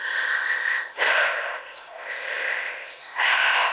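A person breathing close to the microphone: four breaths about a second apart, the loudest near the end, with a faint whistle on the first.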